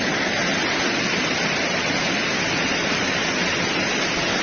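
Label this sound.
waterfall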